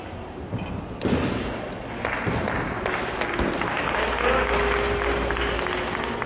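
Applause from a sparse audience, starting about a second in and building, with individual claps standing out.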